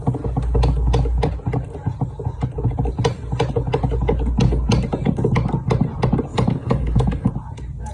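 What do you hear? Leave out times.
Long metal spoon stirring a drink in a stemmed glass mug, clinking rapidly against the glass.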